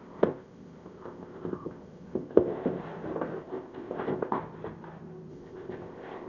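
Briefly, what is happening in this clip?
A small dog with its head in a cardboard 12-pack soda box, shoving and knocking the box across a hardwood floor: irregular scrapes, rustles and knocks.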